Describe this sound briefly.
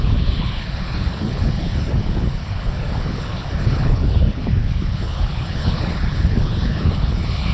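Sikorsky S-61 helicopter's twin turboshaft engines running during shutdown after a test flight: a steady, distant turbine roar with a thin high whine and an uneven low rumble.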